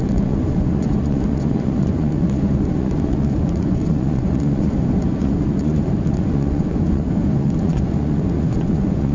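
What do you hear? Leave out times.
Steady, loud low rumble inside a jet airliner's cabin as the plane rolls along the ground: engine noise and wheel rumble, with no change in pitch or level.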